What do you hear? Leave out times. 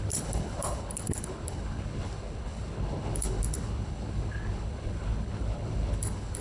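Handmade silver jewelry set with fluorite clicking and clinking lightly as it is handled: faint, sharp clicks in a few small scattered clusters.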